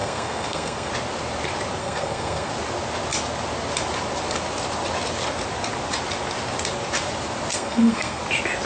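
Small clicks and taps from hands handling wires and a small switch, over a faint steady hiss; the sharpest click comes about three seconds in, with a short run of clicks and a dull knock near the end.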